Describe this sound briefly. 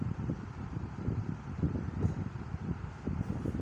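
Young child crying.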